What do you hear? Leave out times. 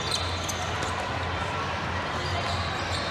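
Basketball bouncing on a hardwood court during a game, over the steady din and hum of a large hall.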